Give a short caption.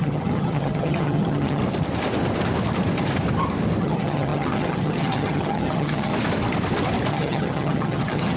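Pedal boat's paddle wheel churning water in a steady, continuous rush, with a few short, faint bird calls over it.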